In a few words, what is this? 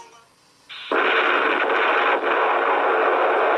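static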